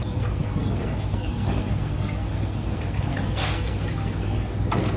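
Giant anteater snuffling and licking at a jaguar cub's fur: soft wet clicks and smacks, the clearest about three and a half seconds in, over a steady low rumble.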